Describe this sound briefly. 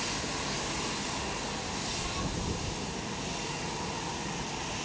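Boeing 737 airliner's CFM56 jet engines running at low thrust as it taxis and turns on the runway.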